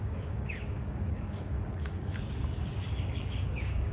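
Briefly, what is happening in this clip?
Outdoor bush ambience: wild birds give short, scattered chirps and trills over a steady low background rumble, with a faint, steady high-pitched whine running underneath.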